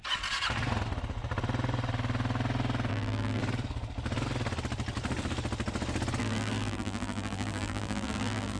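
Kawasaki KLR650's single-cylinder engine pulling under load up a rocky dirt hill climb. The throttle opens about half a second in and the engine runs strongly, eases briefly around three and a half seconds in, then pulls steadily again.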